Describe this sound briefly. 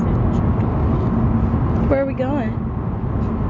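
Steady low rumble of a moving car heard from inside the cabin, with indistinct talking over it and occasional rustling of paper sheets.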